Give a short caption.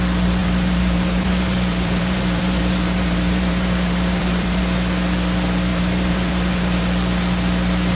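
Steady hiss with a low electrical hum underneath: the noise floor of an old analog video recording, with nothing else sounding.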